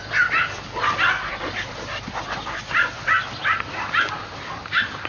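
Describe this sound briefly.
English mastiff and Cane Corso puppies play-fighting, with clusters of short, high barks and yips, and quieter stretches in between.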